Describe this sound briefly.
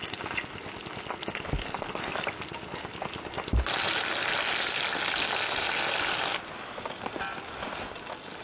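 Pike fillets frying, sizzling with small crackles.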